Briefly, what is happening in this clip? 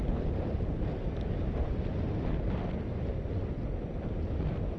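Wind rushing over the microphone of a bike-mounted camera while riding, a steady low rumble.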